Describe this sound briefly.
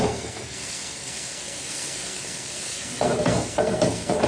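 Stir-fry sizzling in a hot pan: a steady hiss broken by several spells of louder scraping and clattering as the food is stirred.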